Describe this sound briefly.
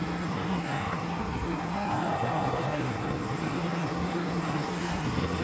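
Steady engine rumble with a constant low hum.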